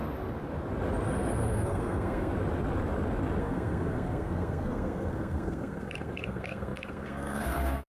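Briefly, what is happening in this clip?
Wind rumbling and buffeting on an action camera's microphone.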